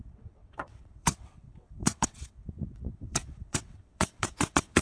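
Pneumatic roofing nailer firing nails through galvanized steel valley flashing: a few spaced sharp shots, then a quick run of about six shots a second near the end.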